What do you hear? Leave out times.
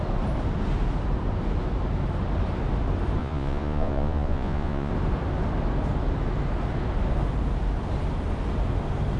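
Steady low rumble of road traffic passing on the elevated highway overhead and the street alongside.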